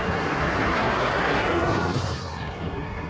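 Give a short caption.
A vehicle passing close by on the highway.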